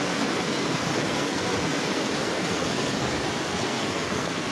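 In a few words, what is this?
waterfall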